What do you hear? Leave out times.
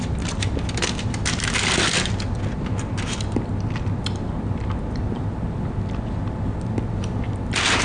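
A few short crunching sounds of a bite of filled chocolate bar being chewed.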